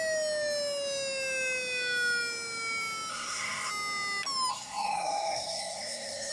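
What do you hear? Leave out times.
Very old laptop hard drive making its strange noise.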